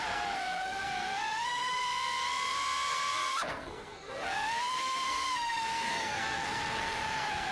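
Brushless motors and props of a 2.5-inch Armattan Tadpole quadcopter on 3S whining in flight, recorded by its onboard camera. The pitch wavers up and down with the throttle. About three seconds in, the throttle is chopped: the whine dives in pitch and drops in level, then spins back up within a second.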